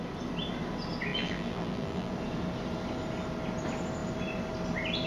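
Birds chirping now and then, a few short high calls over steady background noise.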